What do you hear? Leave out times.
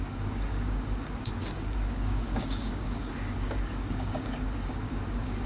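A few small sharp clicks and taps from fingers handling and pressing the rubber vent caps on top of a sealed lead-acid battery.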